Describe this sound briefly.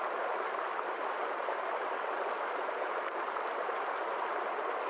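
Small stream tumbling down a short cascade over rocks: a steady, even rush of water.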